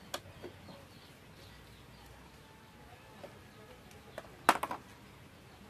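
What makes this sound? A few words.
motor handling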